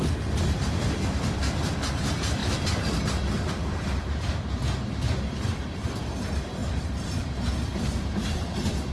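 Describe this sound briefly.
Freight cars of a mixed freight train (covered hoppers, lumber flatcars, boxcars) rolling steadily past: a continuous low rumble of steel wheels on rail with repeated clickety-clack over the rail joints.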